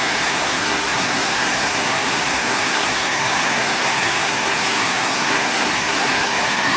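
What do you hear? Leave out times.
River water rushing steadily over shallow rock ledges into a pool, an even, unbroken hiss.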